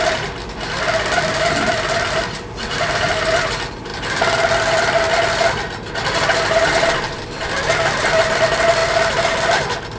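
Handi Quilter Amara longarm quilting machine stitching under Pro-Stitcher computer control: a steady whirring run with a held hum, easing off briefly every second or two as the stitch path changes.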